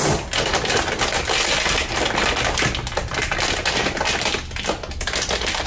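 Kitchen scissors snipping and working in quick, irregular clicks, with a sharp click just after the start.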